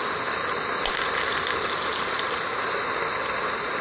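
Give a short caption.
Steady hiss of a gas-fired Roundhouse Linda-class 16 mm live-steam locomotive standing in steam, its burner and steam blowing. The tone of the hiss shifts abruptly a few times, with a few faint clicks.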